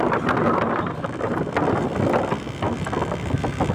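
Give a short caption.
A small engine running steadily while crossing a wooden plank bridge, with irregular clattering knocks from the boards and wind buffeting the microphone.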